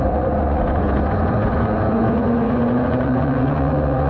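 Yamaha TD1B's 250 cc two-stroke twin racing engine running hard under way, heard from a camera mounted on the bike. Its pitch rises a little about two seconds in, then holds steady.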